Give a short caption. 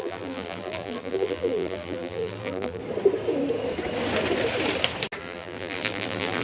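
Domestic fancy pigeons cooing in a loft cage, several low wavering coos overlapping.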